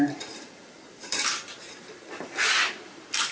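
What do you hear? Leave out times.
Small metal clicks and clinks of a Hornady OAL gauge being worked loose and drawn out of a rifle's action after a seating-depth measurement.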